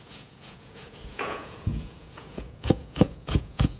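A cleaver chopping on a wooden cutting board, mincing carrots: about five sharp knocks roughly a third of a second apart in the second half. Before them come softer scraping strokes of a vegetable being shredded on a plastic grater.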